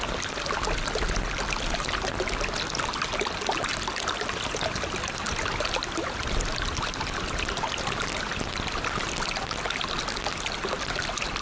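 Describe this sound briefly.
Steady sound of running water, like a flowing stream, an even rushing hiss with many small splashes and trickles throughout.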